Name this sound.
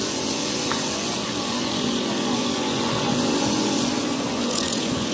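machine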